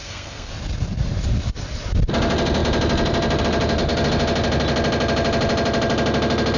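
Excavator-mounted hydraulic breaker hammering concrete in a loud, rapid, even stream of blows, starting about two seconds in. Before it, a lower, uneven machine rumble.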